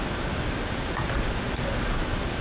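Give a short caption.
Computer mouse clicking about a dozen times at irregular intervals, over a steady hiss.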